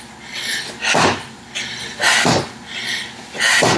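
Squat jumps: feet land three times, about 1.3 s apart, each landing with a forceful exhale and softer breaths in between.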